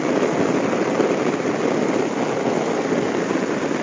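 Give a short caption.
Heavy rain falling steadily on a wet asphalt road, an even continuous noise with no breaks.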